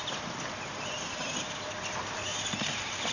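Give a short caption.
Radio-controlled monster trucks racing on dirt: their electric motors and gears whine, rising and falling in pitch with the throttle, over tyre noise, with a few knocks as they go over the ramps.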